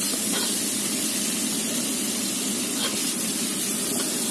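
Hot cooking oil sizzling steadily in a wok as chillies and shallots fry, with a couple of faint clicks.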